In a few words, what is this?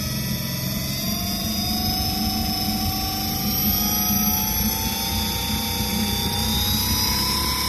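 hub motor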